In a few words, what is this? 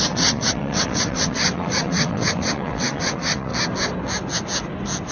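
bird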